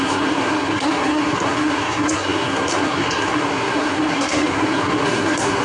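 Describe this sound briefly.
Steel spoon stirring water into a thick mashed chickpea-and-potato ragda in a nonstick pan: soft wet squishing with a few sharp clicks of the spoon against the pan, over a steady hum.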